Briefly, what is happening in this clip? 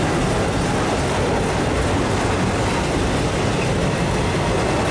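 Autorack freight cars of a passing freight train rolling by close: a loud, steady rumble of steel wheels on rails, with occasional clicks.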